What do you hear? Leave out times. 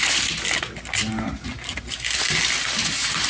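A paper pie sleeve crinkling and rustling in the hands as a fried apple pie is eaten out of it, with irregular small crackles.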